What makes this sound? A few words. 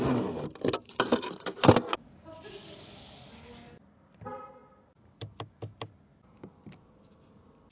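car engine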